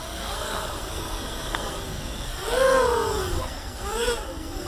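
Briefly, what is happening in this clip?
Small quadcopter's electric motors and propellers buzzing in flight, the whine swooping up and down as the throttle is punched and cut during flips.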